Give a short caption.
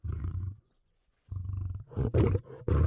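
A run of different animal calls.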